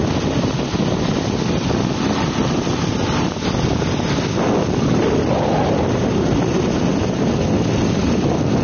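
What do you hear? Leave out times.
Motorcycle running at a steady riding speed, its engine noise mixed with the rush of wind and road noise.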